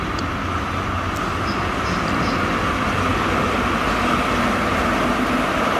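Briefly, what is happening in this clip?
First Great Western InterCity 125 (HST) passing.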